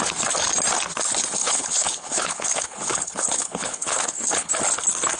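Running footsteps crunching through dry leaf litter in a quick, steady rhythm, heard up close from a body-worn camera on the runner.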